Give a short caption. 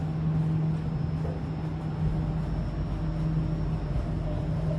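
Steady interior hum of a Jakarta MRT metro car as the train stands at a station: a low drone from the car's equipment with a faint high whine above it.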